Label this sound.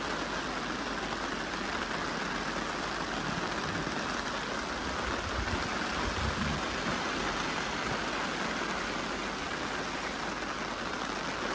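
rain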